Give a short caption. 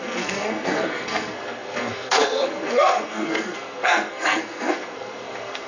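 A man's voice making short, wordless vocal bursts, about eight loud yelps and exclamations in quick succession, over a steady low hum.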